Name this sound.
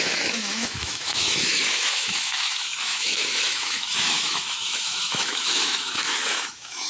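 footsteps in leaves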